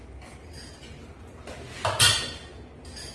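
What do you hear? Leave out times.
Scattered clinks and knocks of plates and utensils at a crab meal: a handful of sharp hits.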